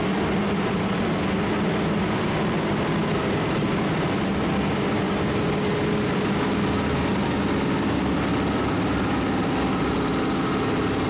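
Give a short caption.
ET22 electric locomotive running slowly past at close range.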